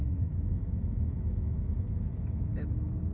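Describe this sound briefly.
Road noise inside a moving car: a steady low rumble of engine and tyres.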